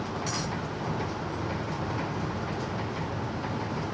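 Chopped onions and tomatoes frying in oil in a nonstick pan: a steady sizzle, with a brief sharp sound about half a second in.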